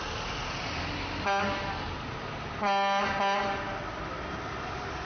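A vehicle horn honking three times: a short toot, then a longer blast followed quickly by a short one. Under it, the steady running of cars and trucks driving past.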